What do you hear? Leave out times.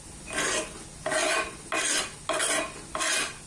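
Knife blade scraping chopped cooked ham off a wooden cutting board into a glass bowl.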